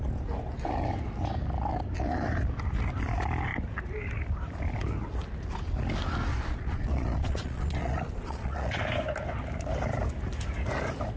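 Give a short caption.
Shar Pei puppies growling and grunting in play, in short, irregular bursts, with a few small clicks and scuffs.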